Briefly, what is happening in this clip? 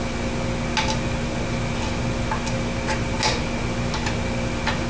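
A handful of short, sharp metallic clicks and taps from hands working tools and parts at a drill mill.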